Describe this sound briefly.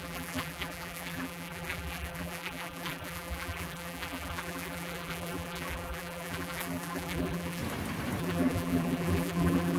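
Heavy rain falling steadily on flooded ground and standing water during a flash flood.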